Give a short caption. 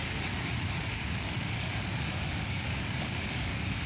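Muddy river in flash flood rushing past in full spate: a loud, steady rush of churning water, a deep rumble under a constant hiss.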